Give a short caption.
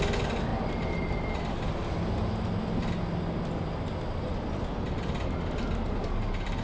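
Interior of a Mercedes-Benz Citaro C2 Ü Hybrid bus standing still, its diesel engine idling with a steady low hum, along with a few light clicks.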